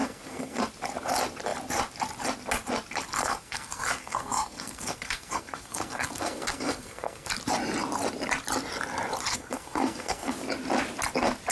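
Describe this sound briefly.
Close-miked eating of Chungmu gimbap and spicy squid.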